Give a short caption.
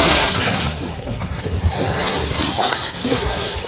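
Small sea waves washing and splashing against shoreline rocks, swelling and falling back several times.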